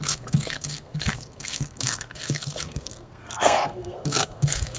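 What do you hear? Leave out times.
Close-miked eating sounds of rice and fish curry eaten by hand: chewing with many wet clicks and smacks.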